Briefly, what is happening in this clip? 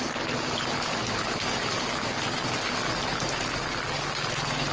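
Steady rain pattering, a dense run of small drop ticks.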